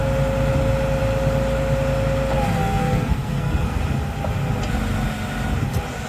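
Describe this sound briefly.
Svetruck 1260-30 heavy forklift's diesel engine running with a steady low rumble, its revs rising in several stretches as the hydraulics work the forks and mast. During each stretch there is a steady whine from the hydraulic pump, its pitch stepping up and down.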